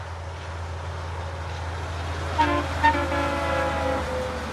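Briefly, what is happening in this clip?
Heavy trucks passing on a highway: engine and tyre noise swells and fades as each one goes by, its pitch sliding down as it passes.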